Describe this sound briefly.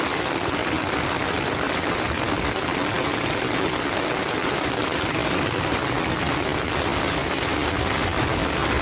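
Heavy rain pelting wet paving and a flooded street, a steady dense hiss of drops.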